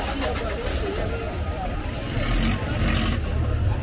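Busy street ambience: many voices of passers-by chattering, over the steady low rumble of a minibus engine running close by.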